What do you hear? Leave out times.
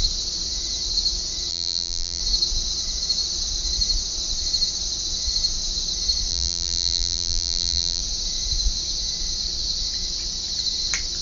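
Crickets chirping in a steady, finely pulsing night chorus, over a low rumble, with a few faint clicks.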